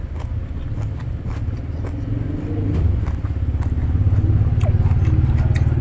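Close-up biting and chewing of grilled skewered food pulled off a bamboo stick, with small wet mouth clicks. A low rumble swells from about three seconds in and fades near the end.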